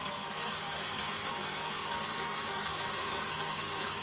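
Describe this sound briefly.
Steady background room noise: an even hiss with a faint hum and no distinct events.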